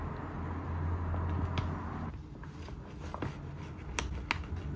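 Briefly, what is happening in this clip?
Plastic food pouch being handled.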